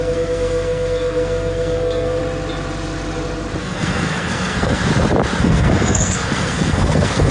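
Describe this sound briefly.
A compact track loader's engine running steadily at a distance, a low hum with a steady whine on top.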